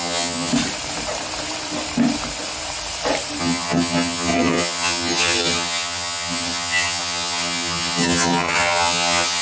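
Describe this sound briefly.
Mathri dough pieces deep-frying in hot oil in a metal kadhai, a steady sizzle. Frequent sharp clicks and knocks of a utensil stirring against the pan run through it.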